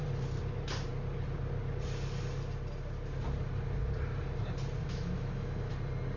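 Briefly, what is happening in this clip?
Wright New Routemaster hybrid bus heard from inside the cabin while running on its diesel engine alone.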